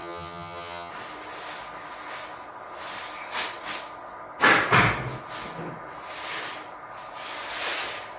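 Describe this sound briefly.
Haier top-load washing machine spinning its drained, empty tub on the spin stage of a tub-clean cycle: a steady whirring hiss with a faint steady hum.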